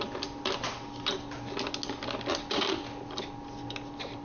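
Irregular light clicks and taps at uneven intervals, with a small cluster about two and a half seconds in, over a faint steady hum.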